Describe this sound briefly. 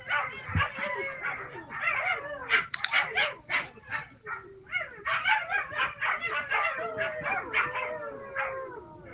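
Several dogs barking and howling together, overlapping calls going on throughout, with a few sharp clicks cutting through.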